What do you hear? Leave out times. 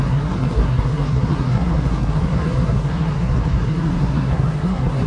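Schweizer 269C-1 helicopter's four-cylinder Lycoming piston engine running steadily just after start-up, a constant low drone.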